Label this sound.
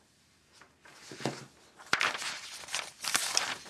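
rustling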